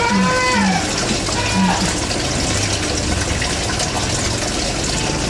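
Steady rushing background noise, with a few short low hooting notes and two brief calls that fall in pitch in the first two seconds.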